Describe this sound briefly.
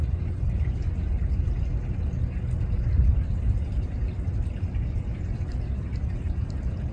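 A steady low rumble of outdoor background noise, wavering a little in loudness.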